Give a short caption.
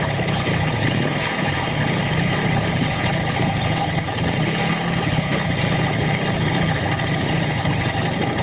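1926 Excelsior Super X's 45 cubic-inch V-twin engine running steadily at low revs, heard close up from the bike as it rolls slowly.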